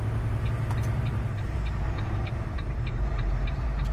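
Semi truck's engine and road noise heard inside the cab while driving at highway speed, a steady low drone. A quick, regular light ticking, about four ticks a second, starts about half a second in.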